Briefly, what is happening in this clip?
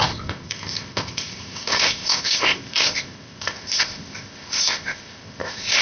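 Scissors snipping through the clear packing tape and cardboard of a mailer, with crinkling of the envelope as it is handled.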